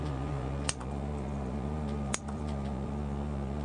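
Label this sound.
sprue cutters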